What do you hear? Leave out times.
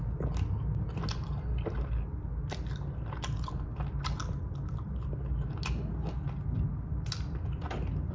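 Close-up eating of a buffalo chicken wing: biting and chewing, heard as irregular soft clicks and crunches over a steady low hum.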